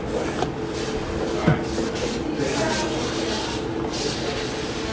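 A stick of charcoal rubbing across a canvas textured with modeling paste as thick lines are drawn.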